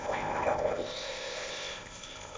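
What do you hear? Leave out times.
Scuba diver breathing underwater through a demand regulator.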